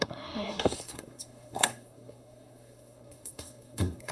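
Handling of a folded paper envelope: rustling and a few light clicks and knocks, with a short burst near two seconds and a soft thump about four seconds in, over a faint steady hum.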